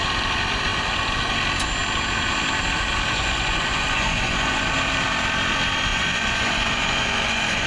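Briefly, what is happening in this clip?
New Holland tractor driving a Shelbourne reach-arm flail mower cutting grass and reeds on a ditch bank: engine and spinning flail head running with a steady whine. It is loudest as the tractor passes close by and fades as it moves off.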